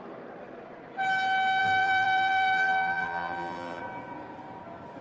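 Sports-hall timer horn sounding one long steady note for about two seconds, starting abruptly about a second in, then dying away in the hall's echo: the final horn ending the futsal match. Players' voices and hall noise carry on underneath.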